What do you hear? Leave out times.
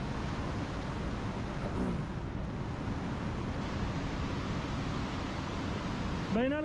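Steady noise of surf breaking on the shore below, mixed with wind on the microphone.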